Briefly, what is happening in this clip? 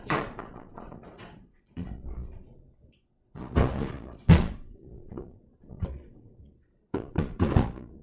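Hard kitchen items being handled at a stainless steel sink: scattered knocks and thunks.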